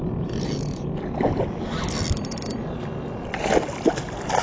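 Small skiff on the water with a steady wash of water and wind noise, plus light knocks and rustles from hands working a spinning rod and reel. A few short, sharper sounds come about a second in and again near the end.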